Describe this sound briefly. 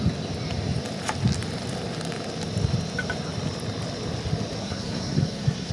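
Hot oil sizzling steadily as a slice of bread fries in a small pan.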